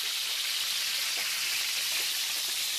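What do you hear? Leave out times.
Sausages sizzling in a frying pan on a small gas burner: a loud, steady hiss with small crackles running through it. A short knock comes just before the sizzling starts.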